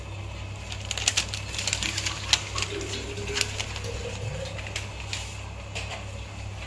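Newspaper crinkling and rustling as it is pulled off the top of a pot of biryani after dum cooking, a flurry of sharp crackles between about a half and three and a half seconds in, with a few more after. A steady low hum runs underneath.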